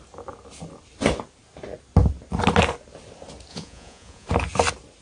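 Light, scattered taps and knocks of miniature toy grocery packages being picked up and set down on a tabletop, a few clicks a second apart.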